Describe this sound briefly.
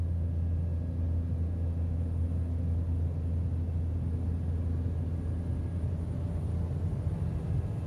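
Steady, loud low drone of a Cessna Grand Caravan EX's PT6A turboprop engine and propeller in flight, heard inside the cockpit.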